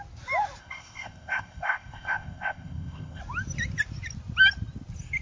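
A pack of beagles baying, many short arched yelps from several dogs overlapping, over a low rumble.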